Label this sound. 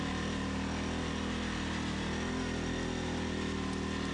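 ATV engine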